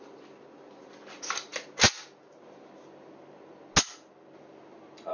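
The action of a Safir S2 T14 .410 AR-style semi-auto shotgun being worked by hand: a few light clicks, then two sharp metallic clacks about two seconds apart, the first ringing briefly.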